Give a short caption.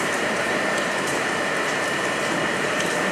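Steady rain falling on rock and ground.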